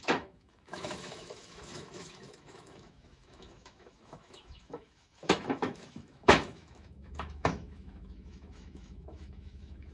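Water splashing in a plastic bucket as a bath sponge is dipped and wrung out, then the sponge scrubbing skin, with a few sharp splashes.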